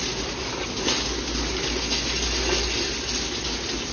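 Wire shopping cart rolling across a hard store floor: a steady low rumble of its wheels and frame.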